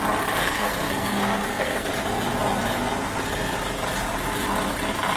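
HexBug robotic mouse toy running: its small battery motor whirring steadily as it scurries about inside a plastic basket, switching on abruptly.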